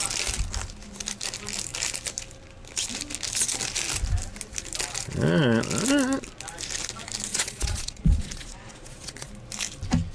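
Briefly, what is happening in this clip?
Trading-card pack wrappers being torn open and crinkled by hand, in repeated bursts, with a few soft thumps as cards are handled on the table.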